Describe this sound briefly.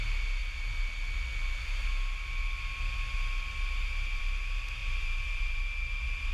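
North American F-100 Super Sabre's J57 turbojet running steadily, a loud low rumble under a high turbine whine.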